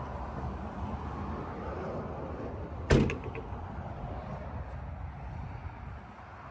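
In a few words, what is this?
car liftgate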